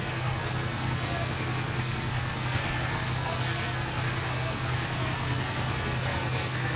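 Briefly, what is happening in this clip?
Large emergency-vehicle engine idling with a steady low drone, under indistinct voices.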